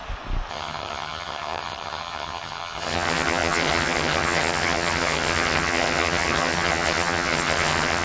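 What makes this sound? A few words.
stream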